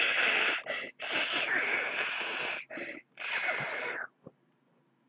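A person making loud, breathy, hissing vocal noises in a string of bursts of varying length, stopping just before four and a half seconds in. A single click follows.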